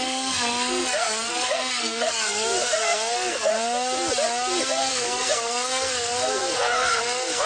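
Chainsaw engine running and being revved over and over, its pitch wavering up and down about twice a second.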